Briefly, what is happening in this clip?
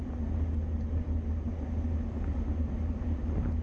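Steady low rumble of wind and road noise from a road bicycle in motion.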